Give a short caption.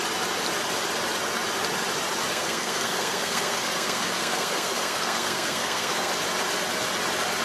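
Kubota KL270 half-crawler tractor's diesel engine running steadily under load as it pulls a Kobashi 3 m harrow through a flooded rice paddy, puddling the mud.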